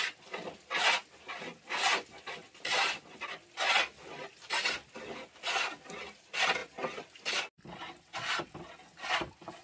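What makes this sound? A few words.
hand plane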